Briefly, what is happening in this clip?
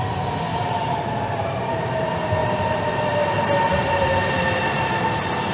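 Alstom Coradia Meridian ETR 526 electric train pulling into an underground station platform. Its rumble grows louder as it comes past, with a whine that falls slowly in pitch as the train slows to stop.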